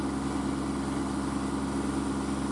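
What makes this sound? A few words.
tractor engine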